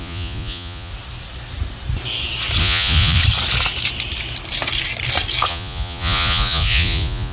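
Freshly picked pea pods rustling and crinkling as a hand rummages through them in a plastic colander, in a few loud bursts starting about two and a half seconds in, after a low rumble.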